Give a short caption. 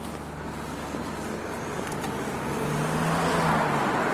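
A car driving past on the road.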